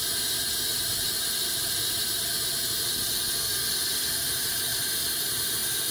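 Steady white-noise static from a GhostTube ghost-hunting app, an even hiss strongest in the high range.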